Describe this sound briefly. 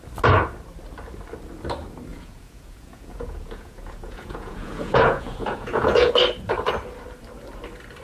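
Clear plastic hamster exercise ball knocking and rolling on a wooden floor as a kitten paws and pushes it.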